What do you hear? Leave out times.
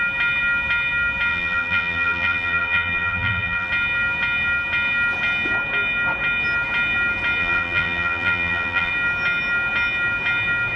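Level-crossing warning bell ringing nonstop in a fast, even run of dings, switched on just as the crossing signals activate for an oncoming commuter train. Under it runs the low rumble of the approaching train.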